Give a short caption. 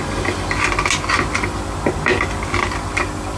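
Steel pliers clicking and scraping faintly against a printed circuit board while working loose component contacts still stuck after desoldering, a scattering of small, irregular clicks.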